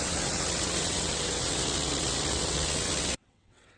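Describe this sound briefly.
Gas-engine 3100 PSI pressure washer running, its engine and jet of water spraying hard against a car's body panels.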